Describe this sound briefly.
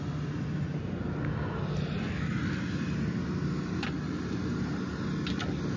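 Semi-truck diesel engine idling with a steady low rumble.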